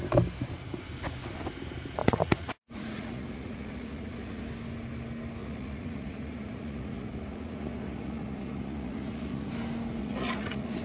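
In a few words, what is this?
coffee maker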